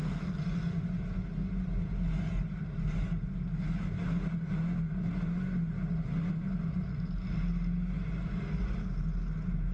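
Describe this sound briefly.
Hobby stock race car's engine running hard at racing speed, picked up by the car's own onboard camera: a loud, steady drone with scattered sharp knocks and rattles.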